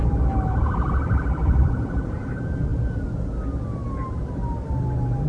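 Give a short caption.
Police car siren wailing.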